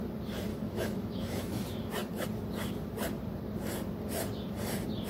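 Mechanical pencil scratching on sketchbook paper in short, faint strokes, about two a second.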